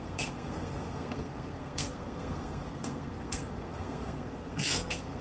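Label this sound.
clicks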